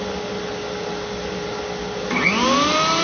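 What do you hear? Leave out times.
A Harbor Freight dust collector switches on and spins up to a steady hum.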